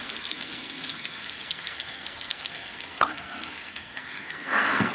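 Bachmann N-scale Durango and Silverton model train running on its track: a faint, steady hissing rattle of wheels and motor with fine clicking. A sharper click comes about three seconds in, and a brief rush of noise just before the end.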